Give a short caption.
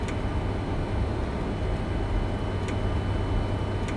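Steady flight-deck noise of a Boeing 747-400 freighter slowing and taxiing off the runway after landing: an even rush with a low hum and a few steady whining tones, with occasional faint clicks.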